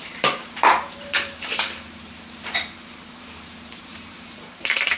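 Makeup products being handled and set down: a few separate light knocks in the first seconds, then near the end a quick run of clicks lasting about a second.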